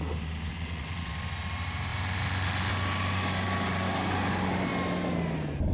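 Engine of a Nissan four-wheel-drive pickup driving along a snowy track, a steady low hum that swells as the truck passes close, with tyre noise on the snow. Near the end the sound changes abruptly to an engine heard from inside a vehicle's cab.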